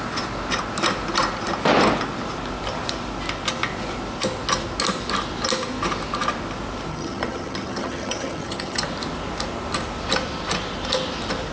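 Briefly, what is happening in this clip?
Socket ratchet clicking in short runs, tightening the cylinder head bolts of a small piston air compressor.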